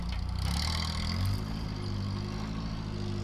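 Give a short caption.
Toyota pickup's engine running.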